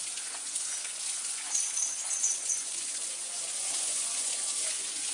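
A strong jet of water from a garden hose spraying and splashing over an elephant's head and body, a steady hiss.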